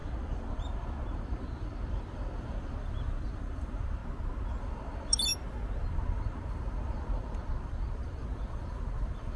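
Outdoor ambience: a steady low rumble with faint, scattered short bird chirps. A brief sharp rattle comes about five and a half seconds in.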